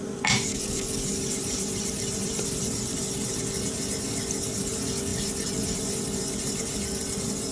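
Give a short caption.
Soft Tenjo nagura stone being scrubbed in circles over the wet face of a Chosera 3000 waterstone, a steady gritty rubbing as it raises slurry.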